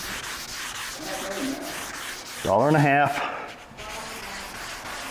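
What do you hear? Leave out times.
Wet sanding by hand: fine-grit sandpaper on a block rubbed side to side over wet, freshly sprayed black single-stage paint, a steady hiss that knocks down the high spots of orange peel.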